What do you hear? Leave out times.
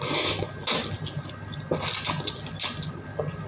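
Person slurping and chewing instant noodles.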